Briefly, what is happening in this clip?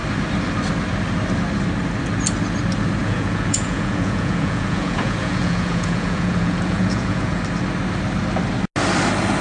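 Lorry's diesel engine running steadily while its Palfinger loader crane works.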